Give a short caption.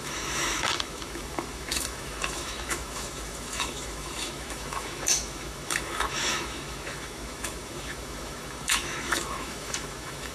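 Close-up eating sounds: biting and chewing a McDonald's Filet-O-Fish sandwich, with scattered sharp mouth clicks.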